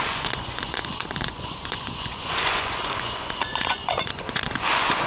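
Wood fire crackling and popping in a small steel bushcraft stove, with sharp cracks scattered through and one loud pop about half a second in. A brief metallic clink of the metal pot's lid comes about three and a half seconds in.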